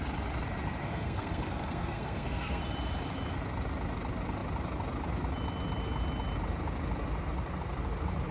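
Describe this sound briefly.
Scania K440 coach's 13-litre six-cylinder diesel running steadily at low speed while the double-decker coach manoeuvres.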